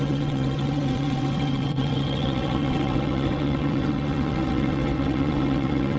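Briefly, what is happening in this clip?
Small helicopter in cruise flight heard from inside the cabin: a steady engine and rotor drone with several fixed tones, holding an even level throughout.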